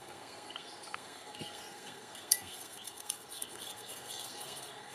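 A small bird chirping over and over, short rising-and-falling chirps about three a second, with one sharp click about two and a half seconds in.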